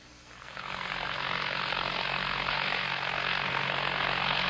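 Farm tractor engine running steadily, fading in about half a second in.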